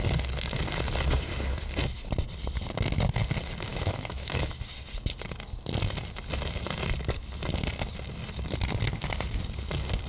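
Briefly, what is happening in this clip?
Crushing of compressed black iron oxide powder blocks: a dense run of irregular crunches and crackles as the blocks break and crumble into powder.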